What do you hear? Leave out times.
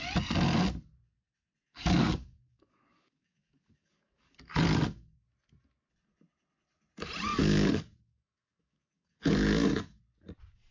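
Ridgid cordless drill/driver driving wood screws into pine blocks, in about nine short bursts of the motor with pauses between them.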